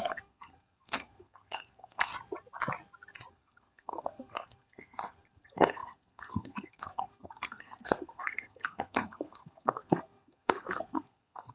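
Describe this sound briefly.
People chewing and eating mouthfuls of chicken curry and lemon rice, a dense run of irregular short wet chewing and biting sounds.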